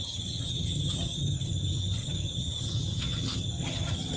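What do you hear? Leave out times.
Walking over dry leaf litter with a handheld camera: low handling rumble and a few faint footfall clicks, under a steady high-pitched whine.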